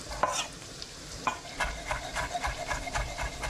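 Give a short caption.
Smoked bacon and garlic sizzling in a frying pan while being stirred briskly.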